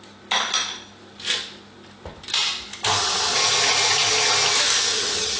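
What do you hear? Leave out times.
A few knocks as the head of a KitchenAid tilt-head stand mixer is handled.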